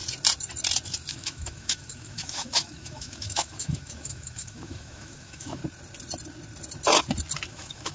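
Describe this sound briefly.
Knife chopping garlic and chillies on a cutting board: a string of irregular clicks and taps as the blade strikes the board.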